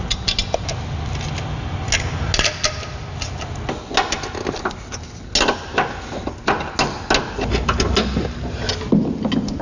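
Metal hand tools and parts clinking and clicking at an irregular pace during work in a car's engine bay, a few strikes ringing briefly, over a low steady hum.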